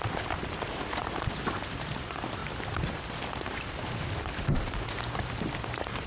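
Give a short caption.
Steady rain falling.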